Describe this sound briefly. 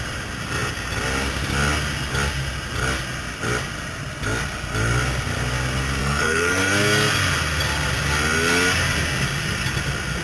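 Vintage snowmobile engines running on the move, revving up and easing off several times.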